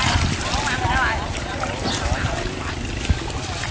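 People talking indistinctly nearby over a steady low rumble, with one sharp knock about three seconds in.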